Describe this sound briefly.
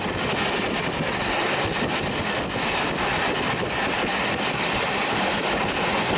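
Express passenger train running at high speed, heard from the open door of a coach: a steady rush of wheels on rails and wind, with the clickety-clack of wheels over the rail joints.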